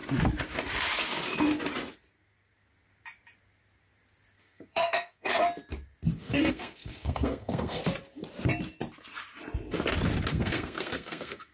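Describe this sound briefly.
Brown packing paper rustling and crinkling while the red-painted steel parts of a portable tire changer are unpacked, with the tubes clinking and knocking against each other.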